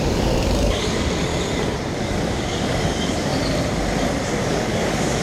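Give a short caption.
Onboard sound of indoor karts racing: the kart engine rising and falling in pitch with the throttle, and tyres squealing briefly on the smooth indoor floor through the corners.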